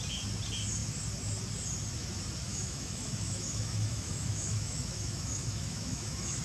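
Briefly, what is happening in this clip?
Steady insect chorus, a high-pitched drone that pulses softly, over a low rumble.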